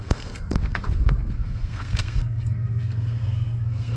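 Fishing rod and reel being handled, giving about half a dozen sharp clicks and knocks over the first two and a half seconds, with a low thud about a second in. A steady low rumble follows.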